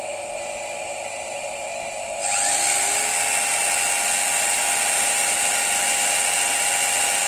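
An induction motor and its generator run with a steady hum. About two and a half seconds in, an electric jigsaw switches on at full speed and runs on with a louder, steady whir.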